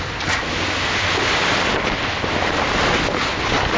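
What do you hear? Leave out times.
Fabric car cover rustling as it is handled and pulled off a car, close to the microphone.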